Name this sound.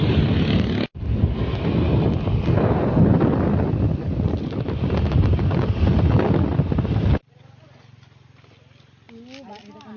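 wind noise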